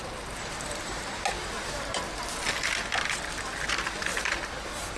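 Kitchen utensils knocking during food preparation: two sharp knocks that ring briefly, about two-thirds of a second apart, then a quick run of lighter taps and clicks.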